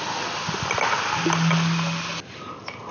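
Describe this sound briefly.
Pepsi fizzing as it is poured into a glass.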